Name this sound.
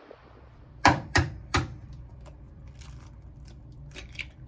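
egg cracking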